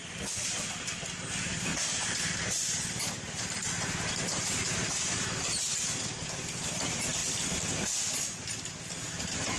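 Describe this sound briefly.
Large antique stationary gas engine with twin spoked flywheels, fuelled from a propane tank, running steadily with a dense low chugging throughout.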